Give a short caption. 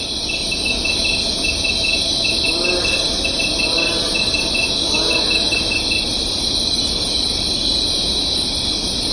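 Insect chorus: steady high-pitched buzzing trills at two pitches.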